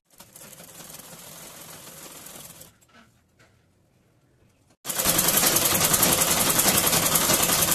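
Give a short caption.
Sewing machine stitching a seam joining two cotton petticoat panels, its needle mechanism clicking in a quick rhythm.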